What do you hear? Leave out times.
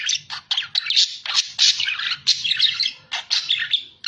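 Budgerigars chattering and warbling busily.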